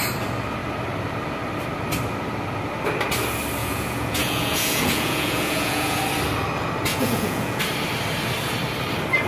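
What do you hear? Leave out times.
Thermoforming vacuum packaging machine running.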